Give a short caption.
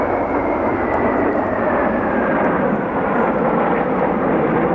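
A formation of Kawasaki T-4 jet trainers flying past with a steady jet engine rush.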